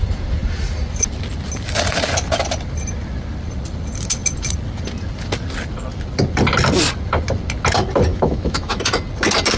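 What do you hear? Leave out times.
Metal clanks, clinks and knocks as a steering rack-and-pinion is lifted up and fitted against the car's front crossmember.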